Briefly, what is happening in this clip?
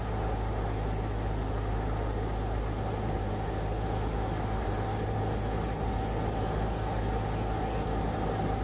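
Cessna 172's piston engine and propeller droning steadily in the cabin at reduced power on final approach.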